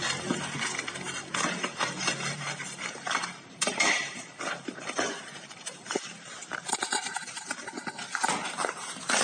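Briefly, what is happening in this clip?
Packaging being handled and opened during an unboxing: scattered clicks, taps and rubbing of the box and wrapping.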